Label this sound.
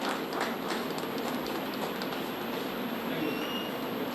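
clapping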